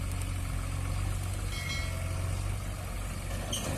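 Diesel engines of a New Holland 3600-2 tractor and a JCB 3DX backhoe loader running steadily at low revs. There is a brief high clink near the end.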